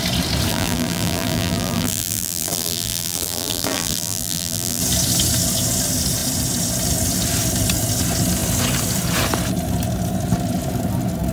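Hot seared pork belly slices sizzling on a stainless steel tray. The sizzle swells louder for a couple of seconds about two seconds in, with a few light metal clicks of tongs on the tray.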